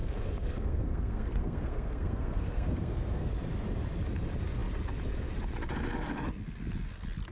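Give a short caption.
Wind buffeting the microphone of a camera on a moving mountain bike, mixed with the rumble of tyres and bike on a dirt trail.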